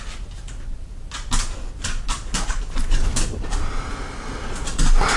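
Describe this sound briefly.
A dog moving about and fidgeting close to the microphone.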